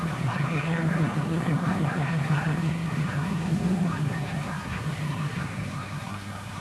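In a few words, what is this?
crowd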